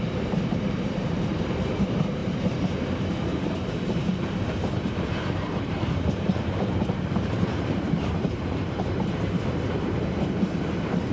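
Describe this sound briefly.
Container wagons of a freight train rolling steadily past, with a constant rumble of wheels on rail and a clickety-clack of wheels over the rail joints.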